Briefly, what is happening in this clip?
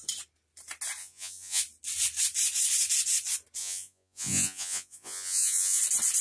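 Sandpaper rubbed by hand along the old finished wooden handle of a small ball peen hammer.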